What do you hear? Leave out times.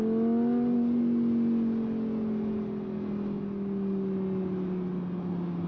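Sports car engine running under steady throttle with a droning note. The pitch rises gently.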